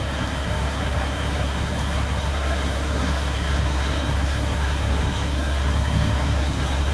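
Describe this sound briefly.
BMW Z4 sDrive35is twin-turbo straight-six idling steadily.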